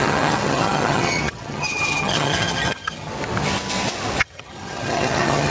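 Steady roar of a glassblower's glory hole furnace while a piece is reheated on the rod, with faint voices under it. The sound drops out abruptly three or four times and swells back each time.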